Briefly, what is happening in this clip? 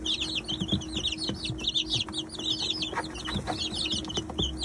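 A brood of 19-day-old chicks (Polish, Chabo, Ameraucana, Salmon Faverolles and Brahma) peeping continuously in many overlapping high cheeps. Scattered light clicks of beaks pecking at grain and the feed dish come through over a steady low hum.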